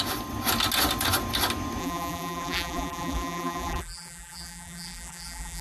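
Low room noise with a steady thin tone and a few faint clicks, while the coax connector is handled at the bench. About four seconds in it drops to near quiet, with a faint high chirp repeating about two and a half times a second.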